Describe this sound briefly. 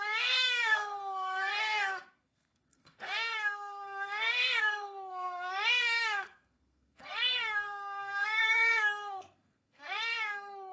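Domestic cats meowing.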